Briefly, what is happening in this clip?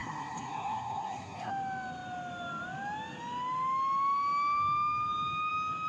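Fire engine siren wailing.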